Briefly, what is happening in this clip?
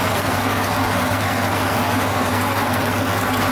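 Carbonara cream sauce with bacon and sliced onion simmering in a frying pan: a steady bubbling hiss.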